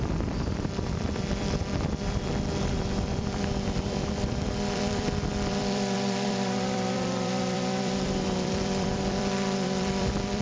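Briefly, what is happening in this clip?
DJI Phantom 2 quadcopter's four electric motors and propellers running in flight, a steady buzzing whine over rushing hiss, heard close up from the camera mounted on the drone.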